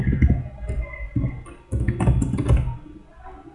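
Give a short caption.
Typing on a computer keyboard: a run of irregular key clicks.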